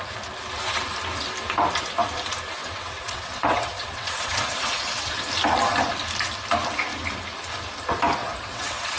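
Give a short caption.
Noodle fritters (chow pakoras) sizzling as they shallow-fry in hot oil in a non-stick pan, with a slotted metal spatula clicking and scraping against the pan now and then as the fritters are turned.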